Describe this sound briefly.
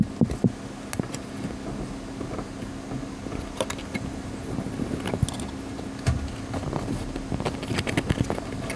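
Close handling noise of stiff wire being worked through a wine cork by hand: irregular small metallic clicks, scrapes and rustles.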